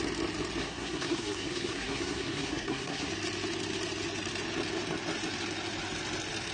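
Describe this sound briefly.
Model diesel train running along garden-railway track with a steady mechanical hum.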